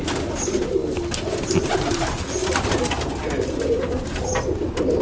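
A flock of domestic high-flying pigeons cooing together inside a small loft, a continuous overlapping murmur with scattered sharp clicks.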